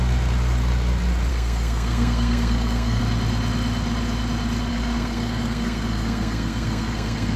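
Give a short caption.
Zmaj 142 combine harvester's diesel engine cold-starting after five months standing.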